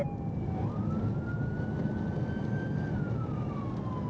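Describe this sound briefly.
Police cruiser siren in a slow wail.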